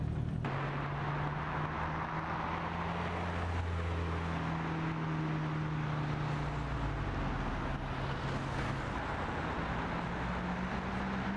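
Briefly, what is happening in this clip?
A run of supercar engines revving and accelerating hard, one car after another.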